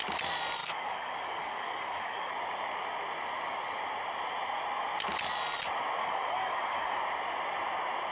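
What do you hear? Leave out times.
Steady hiss of an old optical film soundtrack.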